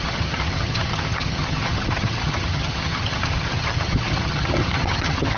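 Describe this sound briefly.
Steady rain with scattered drops tapping on fabric.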